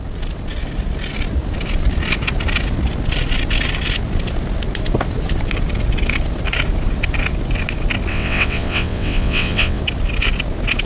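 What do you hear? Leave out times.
Felt-tip marker scratching across paper in short, uneven strokes as it colours in, with a single sharp click now and then.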